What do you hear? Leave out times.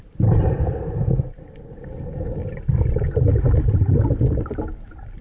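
Muffled water noise picked up by a camera underwater.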